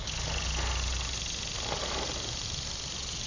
alto, water sprinkle system
watersprinkle system activated automatically in the morning time
soundmap international: social ambiences/ listen to the people in & outdoor topographic field recordings